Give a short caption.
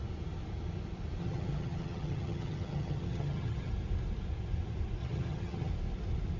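Steady low rumble of an electric car's tyres rolling slowly over an unpaved lane, heard inside the cabin, with a few faint ticks.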